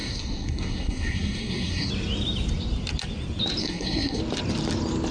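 Small birds chirping over a steady low rumble of outdoor background noise, with one sharp click about three seconds in and a few light ticks near the end.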